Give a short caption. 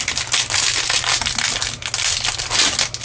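Plastic wrapping on a trading card box and pack being torn open and crinkled by hand.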